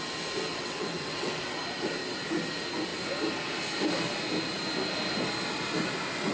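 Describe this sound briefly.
Narrow-gauge steam locomotive, Rio Grande Southern No. 41, rolling slowly past at close range, its steam hissing steadily.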